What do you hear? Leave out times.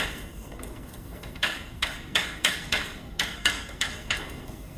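Chalk tapping and scratching on a blackboard as formulas are written.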